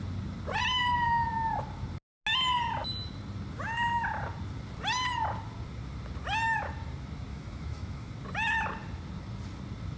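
Domestic cat meowing six times: a long first meow, then shorter ones coming further apart.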